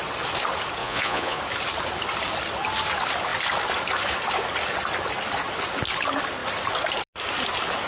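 Shallow river water running over stones, with many small splashes from people wading through it. The sound cuts out for an instant about six and a half seconds in.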